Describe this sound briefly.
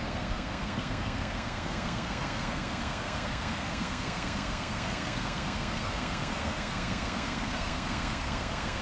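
Waterfall pouring steadily: a continuous, even rush of falling water.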